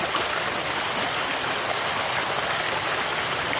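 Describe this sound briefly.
Shallow stream rushing and splashing over rocks below a concrete culvert outlet, a steady water noise.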